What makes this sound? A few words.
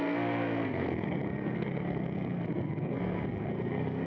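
race car engine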